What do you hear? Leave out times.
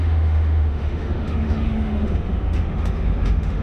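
Scania L113 city bus's diesel engine and drivetrain heard from inside the cabin while driving. There is a deep steady drone, and the engine note rises and drops several times as the bus accelerates and changes gear.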